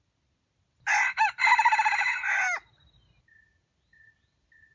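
Red junglefowl rooster crowing once, a short loud crow of under two seconds, followed by faint short high chirps repeating at a steady pace.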